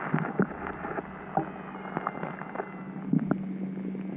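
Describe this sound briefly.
Underwater sound from a submerged camera: irregular sharp clicks and knocks over a steady low hum.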